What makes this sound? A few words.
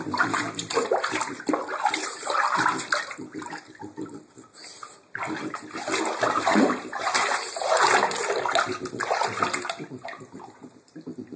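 water splashing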